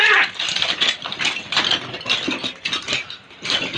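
Two cats fighting: a loud screech as they clash, then a scuffle of short scratchy noises with brief cries as they grapple in dry leaves.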